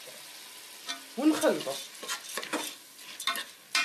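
Metal spoon stirring rice with oil and spices in a steel pot over a high gas flame. Repeated clicks and scrapes against the pot ring over a steady sizzle as the rice toasts in the oil.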